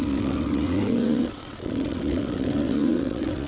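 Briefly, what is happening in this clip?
Off-road dirt bike engine revving up and down, with the throttle opened and closed in short bursts and brief drops between them.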